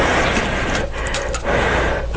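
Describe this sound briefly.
A person slurping medium-thick wheat noodles in shrimp soup from a small bowl.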